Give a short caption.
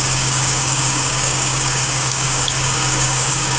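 Pork binagoongan simmering in oily sauce in a wok: a steady sizzling hiss with a few faint ticks, over a constant low hum.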